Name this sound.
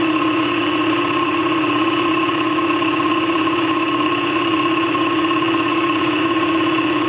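air compressor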